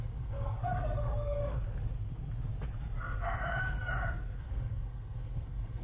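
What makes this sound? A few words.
rooster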